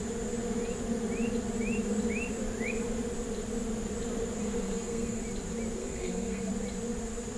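Flies buzzing in a steady, wavering drone at carrion, over a steady high insect trill. About half a second in, a small bird gives a quick run of five rising chirps, with a few softer chirps later.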